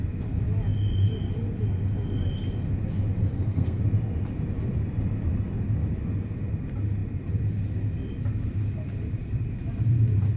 Ansage im Berninaexpress, Fahrt Tirano nach Berninapass, Weltkulturerbe